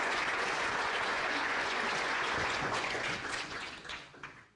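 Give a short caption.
Audience applauding, a dense patter of many hands clapping.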